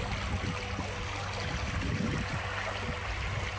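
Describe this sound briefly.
Shallow upland river running over stones and gravel in a steady, rippling rush: the upper River Esk.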